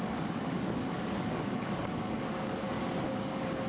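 Boat under way: its motor running steadily under a constant rush of water and wind, with a faint steady hum through it.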